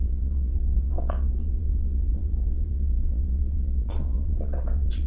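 A person drinking water from a clear plastic cup: a few short, soft swallowing and cup sounds, about a second in and again around four to five seconds in, over a steady low hum.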